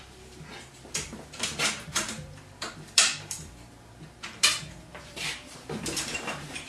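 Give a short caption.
Irregular clicks, knocks and rattles of a paramotor's cage hoop and spar sections being fitted together by hand, a few strikes loud and briefly ringing.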